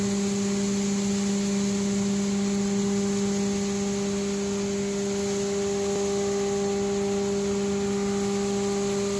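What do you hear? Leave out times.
Steady electric hum of feed-mill machinery running, a constant drone with a few fixed tones over a low noise haze.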